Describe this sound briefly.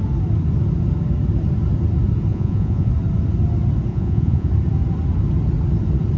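Steady, loud low rumble of an airliner cabin in flight: jet engine and airflow noise heard from a window seat during the descent toward landing.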